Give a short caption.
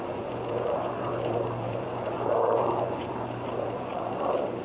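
Steady low engine drone.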